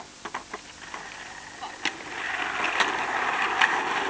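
Skateboard wheels rolling on asphalt, the rolling noise swelling steadily from about two seconds in as the skater comes closer, with a few sharp clicks in the first second.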